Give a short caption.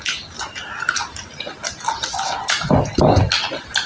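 A person chewing crisp raw greens close to the microphone: irregular soft crunches, with a couple of low muffled sounds from the mouth.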